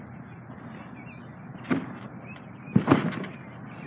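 Two thumps of a person bouncing on a trampoline, about a second apart, the second louder and a little longer, over a steady background hiss.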